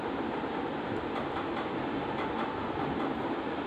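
Steady rushing background noise at a constant level, with a few faint clicks.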